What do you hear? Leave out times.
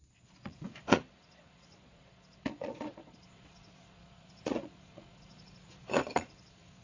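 Wooden tabletop panels knocked and clacked into place on a plastic storage crate: a scattered series of sharp knocks, about eight in all, most of them in the first two-thirds. Under them, a steady high insect buzz.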